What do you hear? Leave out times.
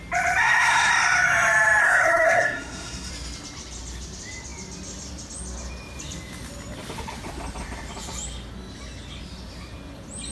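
A rooster crowing.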